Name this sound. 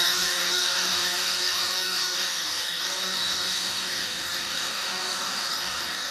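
drone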